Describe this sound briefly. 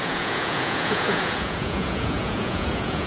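A large waterfall in full flood: a heavy, steady rush of falling water with a deep low rumble. The falls are swollen with rainwater, with so much force that swimming is impossible.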